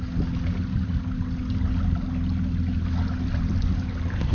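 Electric trolling motor running steadily, pushing a small skiff, a low even hum with water noise over it.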